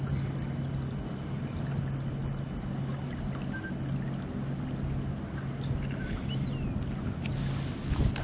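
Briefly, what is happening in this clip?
Shallow sea water lapping and splashing around a wader's legs, with small scattered splashes, over a steady low hum.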